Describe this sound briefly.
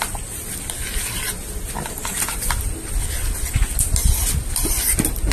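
Metal spoon stirring thick strained yogurt in a ceramic bowl, with irregular clinks and taps of the spoon against the bowl.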